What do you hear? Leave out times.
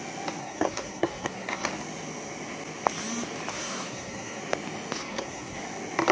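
Chopsticks stirring instant noodles in a paper cup: scattered light taps and clicks against the cup.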